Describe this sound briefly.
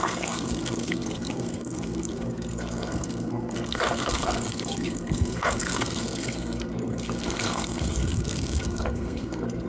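Tongs tossing sauce-coated fettuccine with shrimp and chicken in a pot: soft, wet squishing and slapping of thick cream sauce, with a few sharp clicks of the tongs.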